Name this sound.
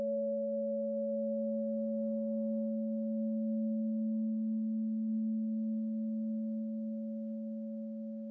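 singing bowl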